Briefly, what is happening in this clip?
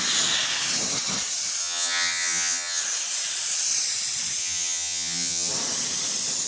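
Water running steadily from a hose over a car body panel during hand wet sanding of primer-filler, a continuous hiss. Over it come irregular rasping strokes of the sanding block on the wet surface.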